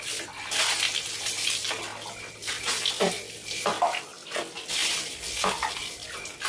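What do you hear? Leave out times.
Crickets chirping steadily.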